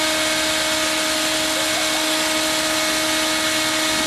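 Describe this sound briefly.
Electric air blower for inflating water walking balls running steadily, a constant hum and rush of air that does not change.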